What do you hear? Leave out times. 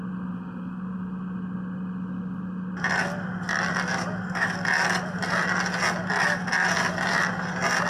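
Backhoe loader engine running steadily.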